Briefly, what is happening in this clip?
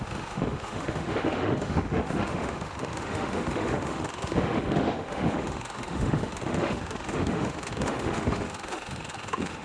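Front-end loader tractor's engine running under load as its bucket lifts the front of a car off the ground.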